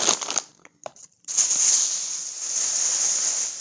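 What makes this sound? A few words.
rustling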